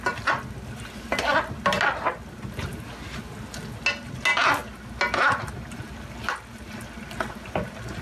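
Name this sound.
stirring spatula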